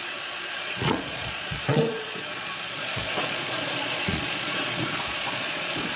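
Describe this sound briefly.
Kitchen tap running into a sink while potatoes are rinsed under it.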